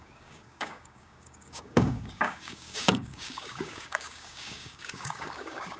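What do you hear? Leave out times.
Kayak paddling: the paddle dipping and splashing in the water.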